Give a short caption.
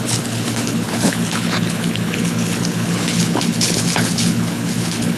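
A cat chewing and biting a fabric catnip toy and rubbing it against her face on carpet: irregular soft crackles, clicks and rustles, over a steady low hum.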